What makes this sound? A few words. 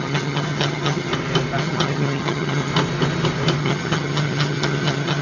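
gearbox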